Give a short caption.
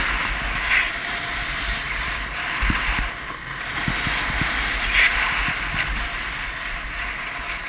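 Wind buffeting a GoPro's microphone mixed with the hiss and scrape of edges carving packed snow on a fast downhill run, swelling and easing with each turn, with a steady low rumble and occasional thumps from bumps.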